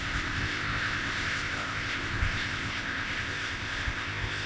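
Motorboat underway: a steady low engine hum under an even rush of water and wind.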